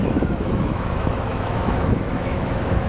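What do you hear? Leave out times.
Steady low machinery hum with a rushing, air-like noise inside a passenger ferry.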